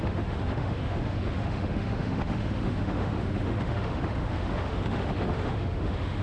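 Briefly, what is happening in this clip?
Motorcycle engine running at a steady cruising speed, heavily mixed with wind buffeting on the microphone.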